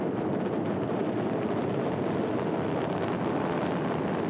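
Ariane 5 rocket at liftoff, its solid boosters and main engine making a steady, even rumbling noise as it climbs.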